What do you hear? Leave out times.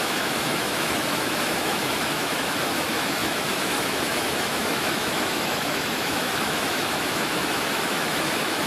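Whitewater rapids: a river rushing steadily and loudly over rocks.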